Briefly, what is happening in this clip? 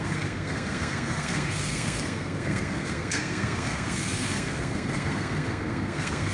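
Onion packing line with AFFELDT AVN 955 net clipping machines and a weigher running.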